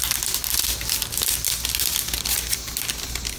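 A clear plastic bag crinkling as it is handled, a dense run of short, sharp crackles.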